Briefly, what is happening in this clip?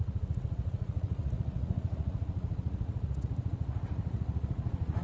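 Motorcycle engine idling steadily while the bike stands still.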